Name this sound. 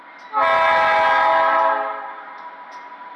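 train horn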